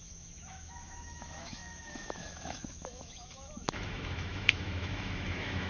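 A bird's long, held call, with steady tones lasting about two seconds starting a second in. About four seconds in, a sharp click is followed by a louder, steady background noise and a second loud click.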